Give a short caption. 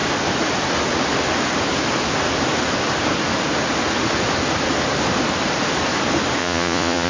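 Falling water from two waterfalls, a tall fall dropping into a rock pool and a smaller cascade, blending into one steady, even rush.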